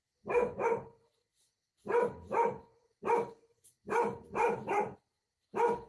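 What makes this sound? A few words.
dog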